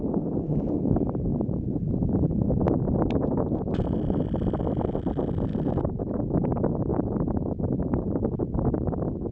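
Wind buffeting the camera microphone on an open chairlift: a loud, steady low rumble. A brief, higher hiss with a faint tone in it comes in about three and a half seconds in and lasts about two seconds.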